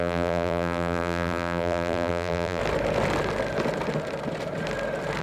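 Single-cylinder 125 cc commuter motorcycle engine running steadily at cruising speed, heard from the rider's seat over wind and road rumble, easing slightly a little before the end.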